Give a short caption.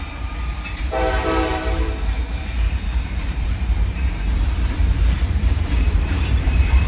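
Freight train locomotive horn sounding two blasts.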